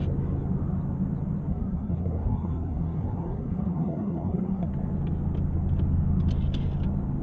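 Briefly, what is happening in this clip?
Outdoor riverbank ambience: a steady low hum with slow swelling rumbles, and a few brief clicks and rattles.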